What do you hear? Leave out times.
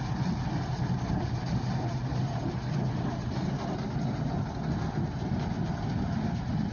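Tractor engine running steadily.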